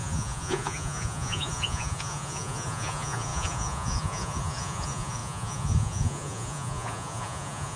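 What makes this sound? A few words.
insects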